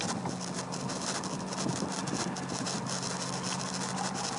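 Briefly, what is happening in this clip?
Beechcraft V-tail Bonanza's flat-six piston engine and propeller giving a steady low drone as the plane descends and flares just above the runway. Scattered crackling clicks run over it.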